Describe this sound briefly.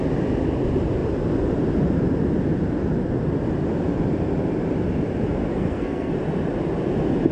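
Ocean surf breaking and washing up a sandy beach in a steady rush, with wind buffeting the microphone.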